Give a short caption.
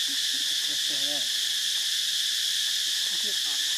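Steady, high-pitched insect chorus that does not let up, with a few faint brief calls underneath now and then.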